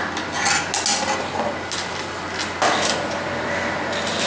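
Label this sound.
sewing machine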